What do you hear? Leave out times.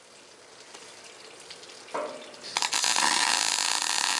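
Electric arc welder laying two welds on a steel snow pusher blade.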